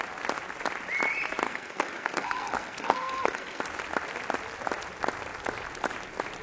R4 00381 FR Applause
Applause recorded in a medium sized theatre hall located in Nanterre (suburb of Paris, France). At the end of the file, applause stop and people start to leave the hall while chatting.
Recorded in December 2022 with a Centrance MixerFace R4R and PivoMic PM1 in AB position.
Fade in/out applied in Audacity.
indoor, hall, clap, auditorium, cheer, hand-clapping, atmosphere, ambience, people, field-recording, hands, Nanterre, wide, show, cheering, crowd, theatre, audience, medium-sized-room, large, claps, enthusiastic, voices, applause, applauding, concert, France, applaud, clapping